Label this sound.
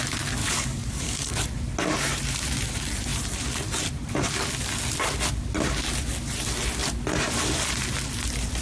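slime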